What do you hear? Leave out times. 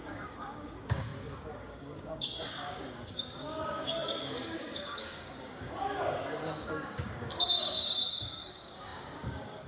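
A basketball bouncing on a hardwood gym floor, with short high squeaks of sneakers and the voices of players and spectators, all echoing in a large gymnasium.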